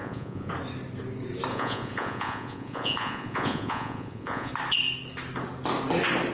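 Table tennis rally: the celluloid ball clicking off rackets and the table in a quick, irregular series of sharp hits, over a steady low hum.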